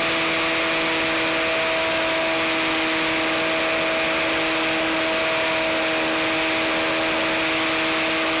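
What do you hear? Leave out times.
Aerobird Extreme RC airplane's electric motor and propeller whining steadily at an almost fixed pitch, with a loud, even rush of noise over it, heard through the camera carried on the plane.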